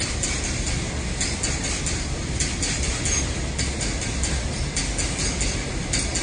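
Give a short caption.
A long goods train of covered hopper wagons rolling steadily past close by: an even rumble and rattle of wheels and bogies on the rails, with quick clicks running through it.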